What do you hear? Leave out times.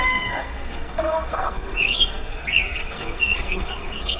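Chickens calling in a henhouse.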